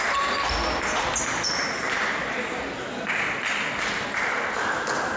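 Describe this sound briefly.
Table tennis balls clicking on tables and bats in a busy sports hall, over crowd chatter. Short high squeaks, like sports shoes on the hall floor, come through now and then.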